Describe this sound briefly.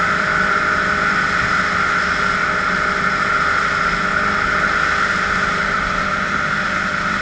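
A Yamaha 130 hp V4 two-stroke outboard running steadily at speed while towing, with water rushing past the hull.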